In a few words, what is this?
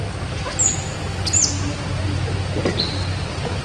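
animal call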